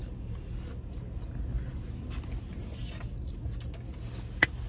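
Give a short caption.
Low steady hum inside a car cabin.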